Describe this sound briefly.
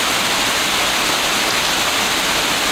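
Steady, even rushing of running water, with no separate sounds standing out.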